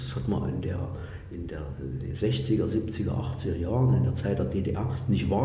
probstzella - haus des volkes
Produktion: Deutschlandradio Kultur/Norddeutscher Rundfunk 2009
Probstzella, Germany